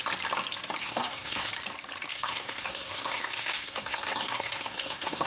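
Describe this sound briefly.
Lampascioni (tassel hyacinth bulbs) deep-frying in hot oil, a steady dense crackle of sizzling.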